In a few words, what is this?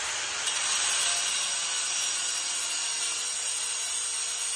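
angle grinder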